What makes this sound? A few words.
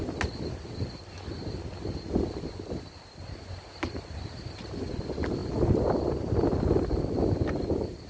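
wind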